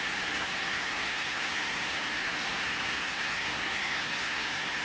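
Steady kitchen background noise: an even hiss with a faint hum under it, unchanging throughout.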